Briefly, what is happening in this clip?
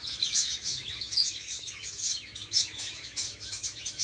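A flock of caged budgerigars chattering: a constant stream of many short overlapping chirps and warbles.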